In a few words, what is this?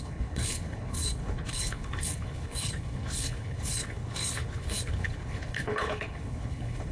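ratchet wrench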